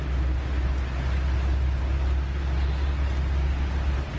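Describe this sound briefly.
Heavy rain hissing steadily.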